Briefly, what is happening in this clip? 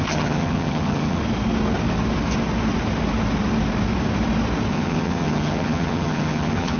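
Steady background hum and noise, with a few short, sharp metallic clicks from the drum-brake shoe and adjuster parts being handled and seated on the backing plate.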